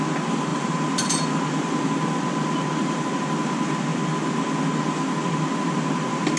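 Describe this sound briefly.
Steady machine hum with a thin high whine, under scattered light metallic clinks and taps from hand-tool work on a car's front brake line fitting at the caliper.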